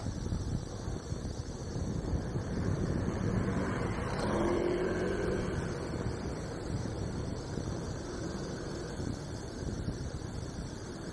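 Street traffic under a steady low rumble, with a motorcycle engine passing close about four and a half seconds in.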